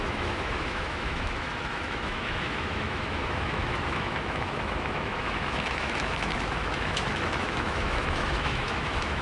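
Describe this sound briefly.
Steady rain falling: an even hiss with many scattered sharp ticks of single drops striking a surface.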